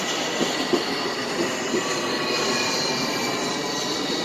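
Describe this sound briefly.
Long Island Rail Road electric train running past on the rails with a rapid clickety-clack of wheels over the joints.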